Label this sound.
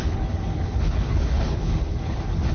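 ambulance siren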